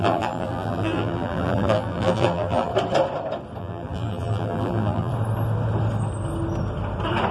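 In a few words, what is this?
log truck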